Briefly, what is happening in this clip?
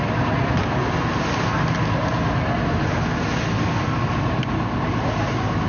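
River ferry's engine running steadily as the boat moves along, with water rushing past the hull and a steady hiss of wind and spray.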